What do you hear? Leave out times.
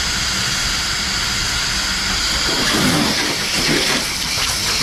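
High-pressure water jet from a pressure-washer lance hissing steadily as it sprays the truck cab, water spattering on the panels.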